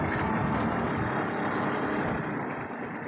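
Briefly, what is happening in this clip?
Kubota 21 hp mini tractor's diesel engine running steadily as the tractor drives between sugarcane rows.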